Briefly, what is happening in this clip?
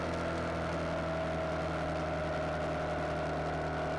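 RPS Hawk 250's single-cylinder four-stroke engine running through a decatted CRF230 exhaust, holding a steady pitch at an even road speed, picked up by a mic on the handlebar.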